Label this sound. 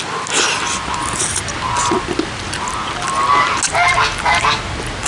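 goose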